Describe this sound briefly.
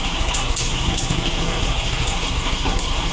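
Chicken, potatoes and carrots sizzling steadily in a frying pan, over a steady low hum, with a few light clicks.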